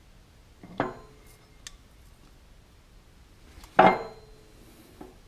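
Steel gear shaft and gears clinking and knocking against the transmission case and the gears already in it as the shaft is worked into place. There are a few light metallic clinks, then one loud ringing clank about three and a half seconds in.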